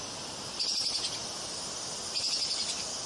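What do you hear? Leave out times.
Treeshrew calling.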